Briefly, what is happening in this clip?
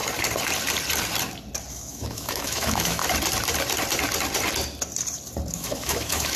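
Wire whisk beating flour, egg and water batter in a stainless steel bowl: a fast run of clicks and scrapes against the bowl.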